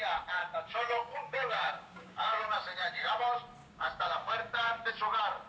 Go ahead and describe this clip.
Speech > Solo speech
Vendedor de conservas El Salvador
Vocal sound of a street vendor with a megaphone selling chilacayote and camote preserves in Sonsonate, El Salvador.
america, salvador, street, recording, central, voice, vendor, el, field